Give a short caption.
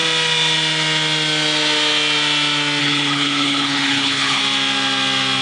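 Honda CB1000R's inline-four engine running on a dyno through its stock exhaust, its revs slowly dropping in a steady, gradually falling drone.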